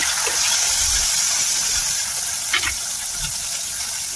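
Freshly added chopped tomatoes sizzling steadily in hot oil with onions in a kadai. A metal ladle stirs them, scraping and tapping against the pan a few times.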